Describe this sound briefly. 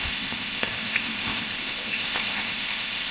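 Steady hiss with a thin high whine and a low hum underneath, like electrical or recording noise.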